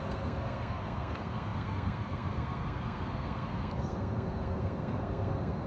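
Steady low hum and rush inside a Heathrow Express train carriage standing before departure: its ventilation and onboard equipment running, with a couple of faint steady tones.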